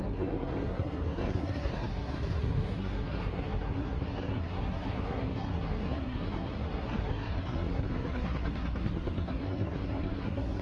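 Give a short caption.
Freight cars of a long mixed freight train rolling past close by: steady noise of steel wheels on the rails, holding level throughout.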